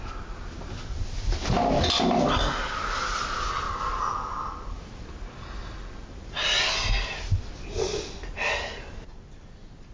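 A man crying: a loud sob about one and a half seconds in that trails off into a long high whimper, then three heavy, gasping sobbing breaths near the end.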